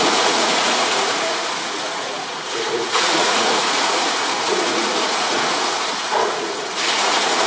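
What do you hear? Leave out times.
Steady rushing of running water.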